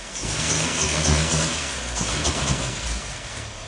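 Acura Integra DC2's four-cylinder engine accelerating as the car pulls away past. The engine sound comes in about half a second in, peaks soon after, and dies away before the end.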